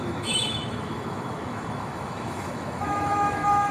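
Street traffic with a vehicle horn: a brief, high-pitched beep about half a second in, then a steady horn tone lasting about a second near the end.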